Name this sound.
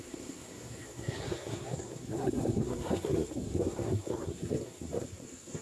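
wind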